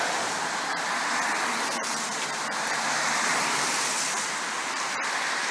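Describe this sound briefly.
Cars passing on a wet road, their tyres hissing on the wet tarmac.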